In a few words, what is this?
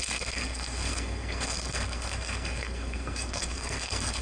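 burger wrapper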